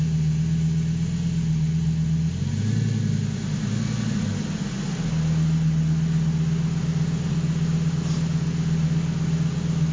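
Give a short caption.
Lamborghini engine with a newly fitted aftermarket exhaust, idling steadily.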